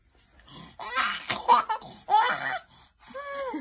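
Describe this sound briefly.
A toddler laughing hard while being tickled: a high squeal.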